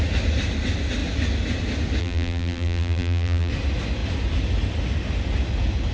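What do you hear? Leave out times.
Cars of a mixed manifest freight train rolling past: steel wheels clacking over the rail joints over a steady low rumble.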